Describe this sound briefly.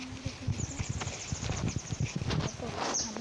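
Leafy weeds and dry stalks rustling and snapping as they are grabbed and pulled by hand: an uneven string of short crackles and clicks.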